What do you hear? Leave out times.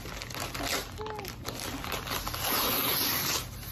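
A brown paper mailer package being handled and torn open, crinkling.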